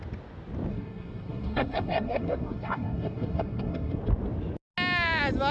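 Wind on the microphone over steady surf noise, joined after a couple of seconds by short bursts of a person's voice. The sound cuts out briefly near the end and loud speech follows.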